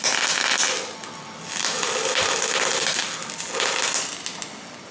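Vape coil in a rebuildable dripping atomiser crackling and sizzling as it fires during draws. It comes in three spells: a short burst of crackles, a longer spell, then a brief one near the end, with the breathy rush of the draw and of vapour being exhaled.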